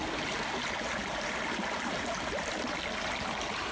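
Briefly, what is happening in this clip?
Small clear forest creek running shallow over rocks, a steady babble of flowing water.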